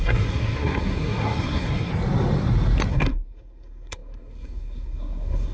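Movement and handling noise inside a car, then a car door shutting with one loud thud about three seconds in. After that it is quieter, with a single light tick and a low hum growing louder until the sound cuts off.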